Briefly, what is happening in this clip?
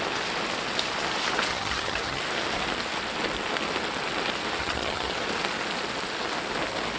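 Sichuan Chapagetti noodles and pork sizzling steadily in sauce in a wide black griddle pan, a dense, even crackle.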